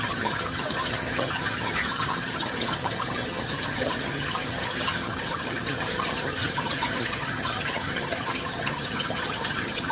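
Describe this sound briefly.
Top-load agitator washing machine with water running steadily in the tub around a soapy load, a continuous watery rush with small crackles.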